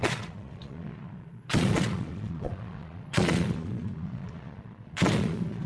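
Shoulder-fired grenade launcher firing at a range: four loud reports about one and a half to two seconds apart, each trailing off in a long echo.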